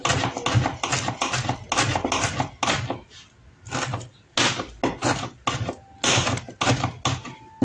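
Chef's knife rapidly chopping fresh cilantro, a fast, uneven run of sharp knocks of the blade striking the surface beneath, stopping about seven and a half seconds in.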